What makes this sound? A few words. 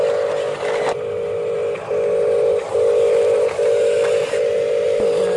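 RC truck motor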